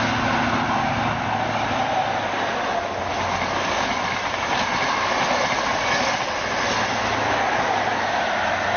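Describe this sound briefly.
Class 43 High Speed Train passing through, its diesel power car engine running under the rumble and clatter of wheels on the rails.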